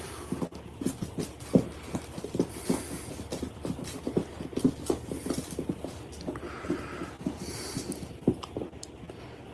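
Rapid, irregular soft thumps and scuffs, with a few louder knocks about two, five and eight and a half seconds in.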